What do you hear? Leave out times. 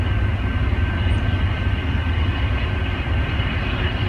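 Low, steady rumble of an approaching CSX freight train's diesel locomotives still far off, slowly growing louder, with a thin steady high tone over it.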